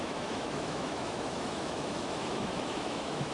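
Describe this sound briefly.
Heavy breaking surf and wind: a steady rushing noise that slowly swells and eases.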